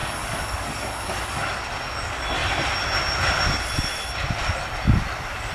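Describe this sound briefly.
Weedspray train's wagons rolling away on the rails: a steady rumble of wheels on track.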